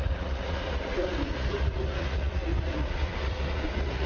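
U.S. Coast Guard HH-65 Dolphin twin-turbine helicopter flying past, a steady, heavy low rumble of rotor and engine noise with faint wavering tones over it.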